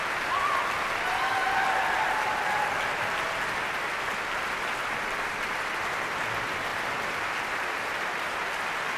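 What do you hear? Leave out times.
Hall audience applauding steadily.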